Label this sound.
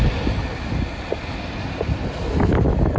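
wind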